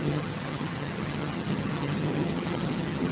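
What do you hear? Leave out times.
Steady rain with two rolls of thunder.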